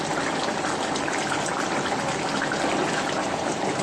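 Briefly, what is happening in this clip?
Thick mutton curry gravy bubbling and popping in a pan as it simmers down to reduce, stirred through with a wooden spatula; a steady run of small pops and crackles.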